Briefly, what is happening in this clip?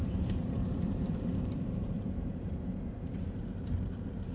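Steady low rumble of a car's engine and road noise heard from inside the cabin as the car creeps through slow traffic on a wet street, with a few faint ticks.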